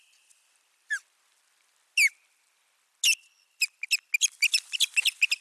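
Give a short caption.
Osprey calling: a few separate sharp, high calls.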